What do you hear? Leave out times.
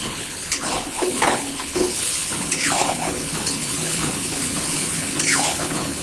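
Tomatoes and okra sizzling in hot oil and spice paste in a metal karai.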